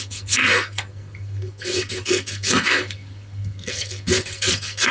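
Knife slicing an onion into rings on a cutting board: about seven short, uneven cuts.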